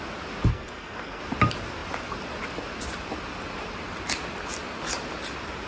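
Close-miked eating sounds: wet squishing and sharp mouth clicks of a person chewing, over a steady hiss, with soft thumps about a half and one and a half seconds in.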